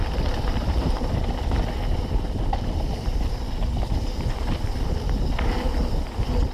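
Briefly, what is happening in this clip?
Wind buffeting the microphone of a helmet-mounted action camera on a fast full-suspension mountain bike descent, mixed with the steady rattle and clatter of the bike over rough dirt trail.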